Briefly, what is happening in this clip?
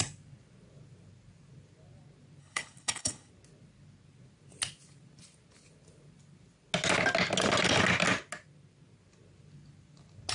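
Plastic makeup pens and lipstick tubes clicking as they are handled and opened, in scattered small clicks.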